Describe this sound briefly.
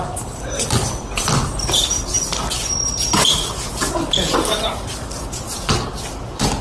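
A basketball being dribbled on a concrete court: sharp, irregular bounces throughout, mixed with players calling out now and then.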